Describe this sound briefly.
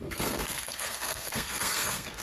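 Bubble-wrap packaging crinkling and rustling as it is handled and set down, with scattered sharp crackles.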